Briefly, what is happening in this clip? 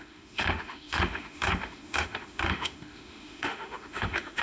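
Chef's knife chopping garlic cloves on a cutting board.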